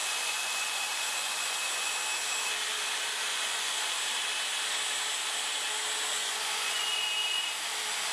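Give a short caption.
Router with a quarter-inch spiral bit running steadily, cutting a shallow groove into melamine panels, with a faint high whine over an even whir.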